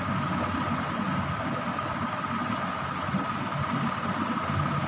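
Steady hum and rushing air of a running electric fan, with a constant high whine over it.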